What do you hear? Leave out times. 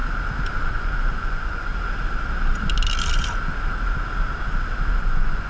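Wind buffeting the microphone of a body-mounted action camera, a low rumble that rises and falls with the gusts, over a steady high-pitched tone.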